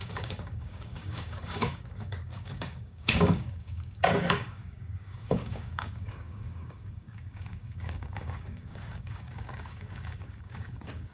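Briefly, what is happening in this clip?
Hands handling craft materials: scattered light clicks, rustling and crinkling.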